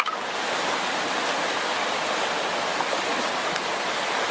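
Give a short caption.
Shallow stream rushing over rocks, a steady wash of water, with a few short sharp clicks.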